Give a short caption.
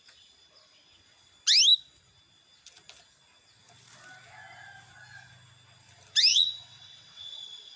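Female domestic canary calling for a male.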